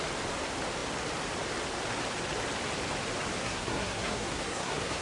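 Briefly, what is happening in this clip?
Steady, even rushing of a waterfall.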